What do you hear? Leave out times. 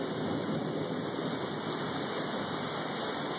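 Steady rain pouring down in a thunderstorm.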